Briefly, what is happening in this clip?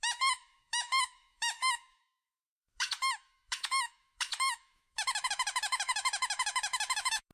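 High-pitched rubber squeaky-toy squeaks, matched to a hand squeezing an alpaca's nose. They come singly and in twos and threes with short gaps.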